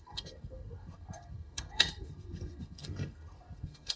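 Bone folder pressing and rubbing inside a folded cardstock box, giving faint scraping and a few small clicks, with one sharper click about two seconds in.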